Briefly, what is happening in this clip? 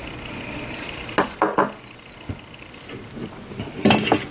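Felt tip of a flux pen rubbing on the circuit board's pads.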